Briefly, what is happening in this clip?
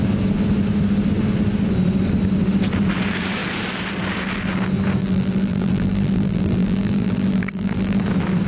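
A tricopter's electric motors and propellers humming steadily in flight, picked up by its onboard camera, with wind rushing over the microphone.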